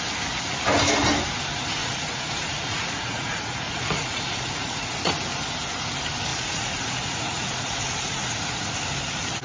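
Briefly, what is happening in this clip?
Meat frying in hot oil in a pan.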